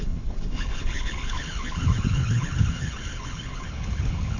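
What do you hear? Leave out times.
Wind buffeting the microphone over the steady hum of a Yamaha 25 hp two-stroke outboard running at trolling speed.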